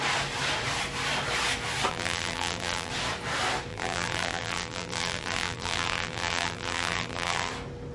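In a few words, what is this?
scrubbing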